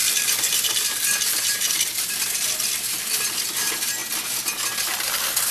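Pennies being fed into a Coinstar coin-counting machine: a continuous, dense metallic clatter of coins rattling through the machine as it counts them.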